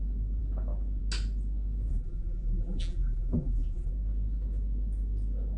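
A person eating rice and fried fish by hand close to the microphone: a few soft mouth clicks and smacks while chewing, over a steady low hum.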